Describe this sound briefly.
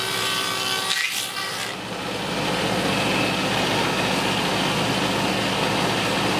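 Spindle moulder (wood shaper) running, its cutter shaping the edge of a wooden board fed along the fence: a steady machine whine over the noise of cutting wood.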